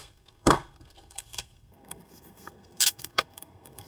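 Packing tape being worked off its roll and pressed over a hole in drywall: a few short sharp clicks and rips, with a knock about two-thirds of a second in and a quick burst of tearing noise about three seconds in.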